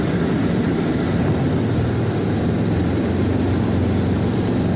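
Steady in-cockpit noise of an SD-1 Minisport light aircraft in flight: a low engine drone and airflow, with no change in level.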